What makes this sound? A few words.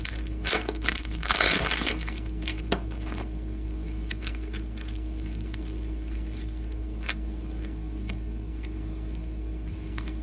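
plastic bag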